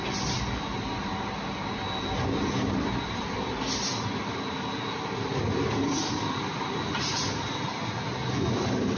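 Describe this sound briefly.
Paper straw making machine running.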